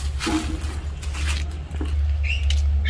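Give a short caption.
Rose bush leaves and stems rustling, with several short snaps as roses are picked, over a steady low rumble.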